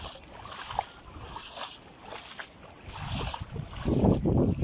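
Gusty wind buffeting the microphone, getting louder near the end.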